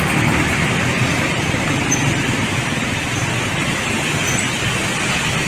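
Steady street traffic noise: motor scooters passing close by, with truck engines running behind them.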